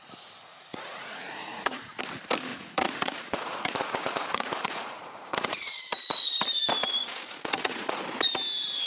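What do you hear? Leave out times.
Dominator Mighty Minis consumer firework cakes firing.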